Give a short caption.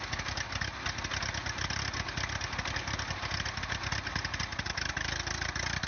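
1920 Fordson Model F tractor's four-cylinder engine running steadily as it drives along, with a rapid firing beat.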